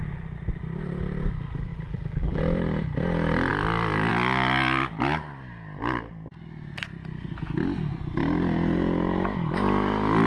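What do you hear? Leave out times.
Motocross bike's single-cylinder four-stroke engine, a Honda CRF250R, revving hard and backing off over and over as it rides the track, its pitch rising and falling with each throttle burst and gear change.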